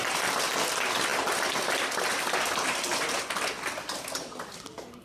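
Audience of children and adults applauding, a dense patter of many hands clapping that thins out and dies away over the last two seconds.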